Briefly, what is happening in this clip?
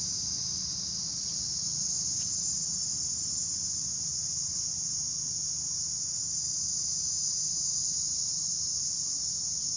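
Loud, steady chorus of insects.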